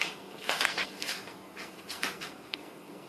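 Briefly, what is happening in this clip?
A toddler moving about and handling things.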